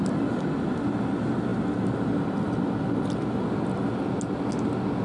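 Steady room hum and hiss, with a few faint sharp ticks scattered through it.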